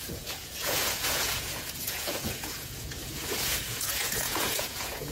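Goat feeding on a heap of fresh leafy fodder: faint rustling and tearing of leaves, with a few sharp snaps about three and a half seconds in.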